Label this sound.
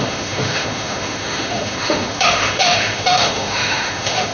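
cooking pot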